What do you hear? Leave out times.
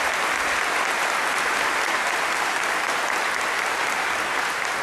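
Concert audience applauding after the orchestra finishes, with a few voices calling out.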